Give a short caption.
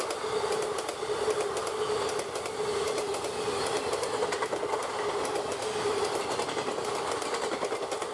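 Kalka Mail's passenger coaches passing close at speed, with rapid wheel clatter over the rails and a steady drone.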